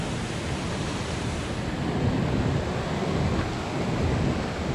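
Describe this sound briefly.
Waterfall in a forest: a steady, loud rush of falling water.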